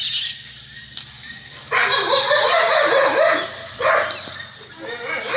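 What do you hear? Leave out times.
Outdoor background: a low steady hum under distant voices and a dog barking.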